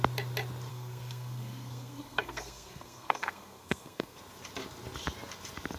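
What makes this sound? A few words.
tweezers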